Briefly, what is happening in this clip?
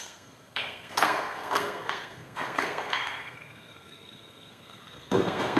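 Spatula scraping and rattling inside a plastic bottle of calcium chloride, scooping out a small amount: a series of irregular scraping rustles, some louder than others, with short gaps between them.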